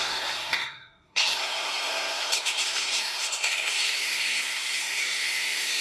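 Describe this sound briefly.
Cordless angle grinder with a cut-off disc cutting through a steel exhaust pipe. A short buzz comes first.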